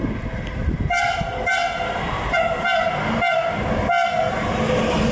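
Train horn sounding a series of about six short toots at one steady pitch, from a train approaching through the gorge. A low steady hum comes up near the end.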